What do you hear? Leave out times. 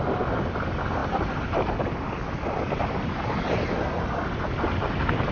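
Ride noise from a moving motor vehicle on a city street: a steady rumble with wind on the microphone and scattered rattles and knocks.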